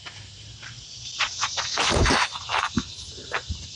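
Footsteps on grass during a disc golf run-up and throw: a string of short, quiet scuffs, loudest about two seconds in.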